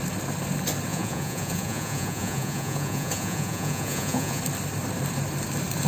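Metal spoon stirring instant fried noodles in a ceramic bowl to mix in the cheese-chilli seasoning and oil, with a few light clicks of spoon against bowl over a steady low hum.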